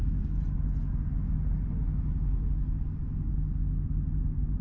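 Straight-piped Jeep Grand Cherokee SRT's HEMI V8 idling, heard from inside the cabin: a steady, deep, even exhaust note with no revving.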